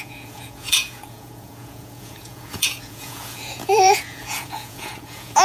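Baby fussing and crying in short whining bursts, wanting the food on the plate in front of it: one brief cry about three and a half seconds in and a longer one near the end. Two sharp clicks sound about a half and two and a half seconds in.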